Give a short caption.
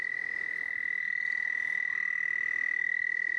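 Chorus of American toads trilling.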